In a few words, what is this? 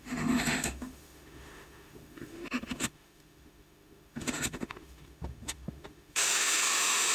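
rotary tool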